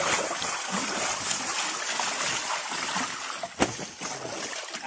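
Water sloshing and draining as a fine-mesh drag net is hauled up out of the water by hand, with one sharp knock about three and a half seconds in.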